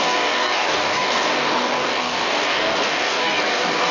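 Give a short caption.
RF-500C gear-head drill-milling machine, driven by a 4 HP three-phase motor through its gearbox, cutting into steel under load with a steady grinding, churning noise.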